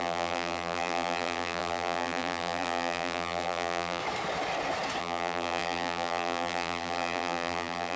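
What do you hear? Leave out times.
WAG7 electric locomotive's air horn sounding three blasts.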